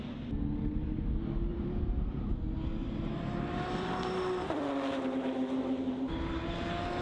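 Race car engine accelerating hard, its pitch climbing steadily through the gears. It drops suddenly at an upshift about four and a half seconds in, climbs again, and shifts once more near the end.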